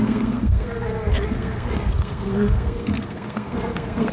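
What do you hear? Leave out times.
Honeybee colony humming steadily inside an open hive, with a wavering higher tone coming and going over the hum, which the beekeeper takes for a new queen piping.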